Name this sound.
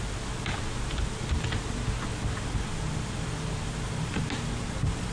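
computer keyboard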